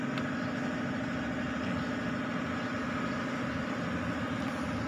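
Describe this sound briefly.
Car engine idling steadily, a constant even hum with no change in speed.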